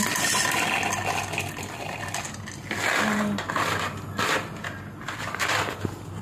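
Pine nuts tipped into a nonstick frying pan of melting butter, clattering against the pan, with a few more short rattles a few seconds later.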